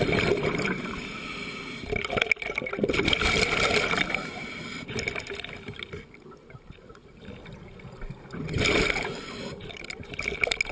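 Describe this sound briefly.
Scuba breathing through a regulator underwater.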